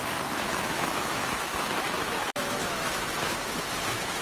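Heavy rain pouring steadily, broken by a momentary gap about halfway through.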